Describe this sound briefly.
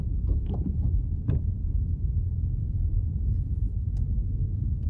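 Low road and engine rumble heard from inside a Subaru Impreza driving on a snow-packed road, slowly growing louder, with scattered short sharp clicks.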